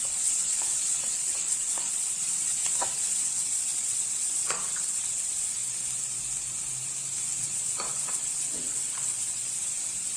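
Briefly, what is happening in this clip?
Chopped vegetables sizzling as they sauté in hot oil in a non-stick pan, with a steady hiss.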